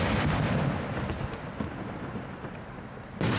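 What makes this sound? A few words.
firework cake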